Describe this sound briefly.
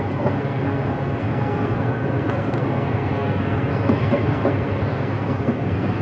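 Union Pacific diesel-hauled freight train running.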